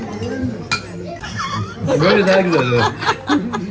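Several people talking and laughing at a table, with one sharp tap or clink about a second in.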